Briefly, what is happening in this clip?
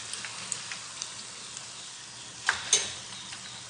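Hot oil sizzling and crackling around bao buns deep-frying in a small pot. A wire spider skimmer lifts them out.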